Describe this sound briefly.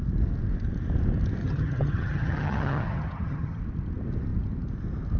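Wind buffeting the microphone of a camera on a moving bicycle, a steady low rumble, with a car passing.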